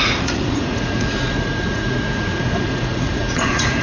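Small clicks and scrapes of the plastic and metal parts of an HP 48SX calculator being handled as it is pulled apart. There is a sharp click about half a second in and a few more near the end, over a steady low background hum with a faint high whine.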